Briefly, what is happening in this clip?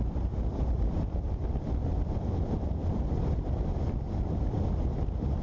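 Steady wind noise rumbling on the microphone of a camera riding on a moving motorcycle, with the bike's running and road noise mixed in.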